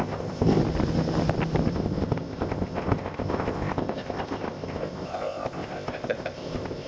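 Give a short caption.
Wind buffeting the microphone over a motorboat's engine running steadily at towing speed, with rushing water from the wake.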